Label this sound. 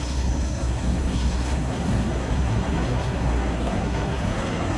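freight train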